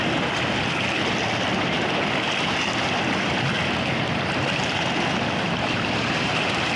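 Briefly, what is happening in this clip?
Sea surf washing and splashing around rocks in shallow water.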